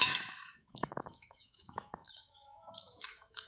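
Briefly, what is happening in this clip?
Puppy lapping milk from a stainless steel bowl, with the metal bowl clinking and scraping on the concrete floor in irregular bursts.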